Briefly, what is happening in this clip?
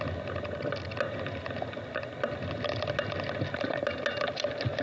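Bicycle rolling over a rough dirt trail.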